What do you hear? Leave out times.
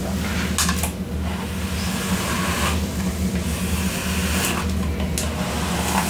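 A hairbrush drawn again and again through long hair close to the microphone: a run of brush strokes, each a brief bristly swish, over a steady low hum.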